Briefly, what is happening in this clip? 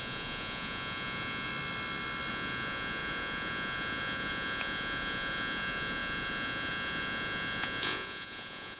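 Ultrasonic oscillation of a water-filled glass jar driven by a probe from a function generator: a high-pitched whine of many steady tones over a hiss.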